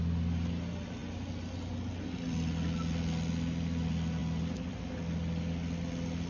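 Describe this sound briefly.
Caterpillar hydraulic excavator's diesel engine running under working load, its drone easing off and building up again a couple of times as the arm swings and lifts the bucket.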